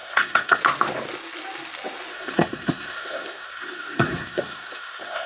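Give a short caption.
Chopped yongchak (tree bean) sizzling in hot oil in a wok on a gas stove, the frying hiss slowly dying down. Scattered clicks and knocks from handling.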